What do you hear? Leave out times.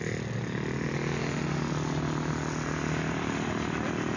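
ATV engines running and revving as the quads ride past, the pitch rising and falling again and again.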